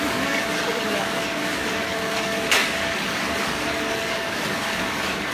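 Hydraulic power unit of a horizontal baling press running with a steady hum, and a single sharp clank about halfway through.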